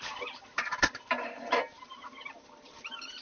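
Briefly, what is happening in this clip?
Marker pen drawing on paper: several short scratchy strokes, with a few sharp clicks in between.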